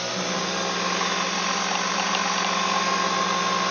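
Coffee maker brewing: a steady mechanical hum that slowly grows louder.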